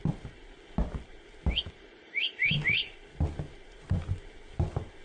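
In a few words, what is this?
footsteps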